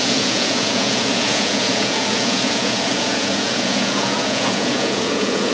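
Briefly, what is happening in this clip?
Oyster blade steak sizzling steadily as it fries.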